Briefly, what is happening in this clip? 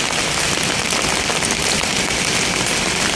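Steady rain falling, with many individual drops ticking on a surface.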